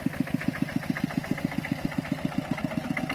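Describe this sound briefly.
Single-cylinder diesel engine of a Kubota RT120 walking tractor running with a fast, even chugging as it pulls through mud and water.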